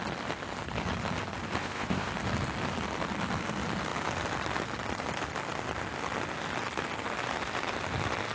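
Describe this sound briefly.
Steady rain pattering on an open umbrella held over the microphone.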